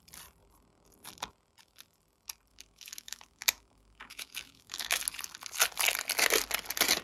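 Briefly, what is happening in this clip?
Hands working glossy slime and plastic piping bags.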